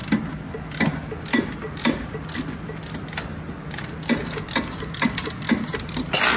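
A run of sharp metallic clicks, roughly two a second and unevenly spaced, some with a short ring: hand tools working on metal, over a steady low hum.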